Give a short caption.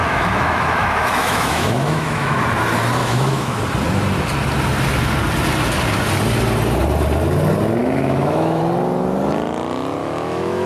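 Sports cars accelerating hard away one after another: a Chevrolet Camaro, a C7 Corvette Z06 and a Porsche 911 Targa, each engine note rising as it pulls through the gears.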